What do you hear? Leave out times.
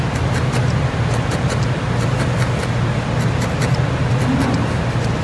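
Barbed felting needle stabbing repeatedly into wool roving on a felting mat, compacting the pig's legs. It makes a quick, irregular run of faint clicks over a steady low hum.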